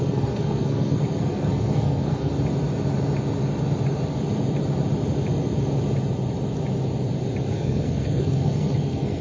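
Steady engine and road rumble of a moving vehicle, heard from inside the cabin, with a constant low hum.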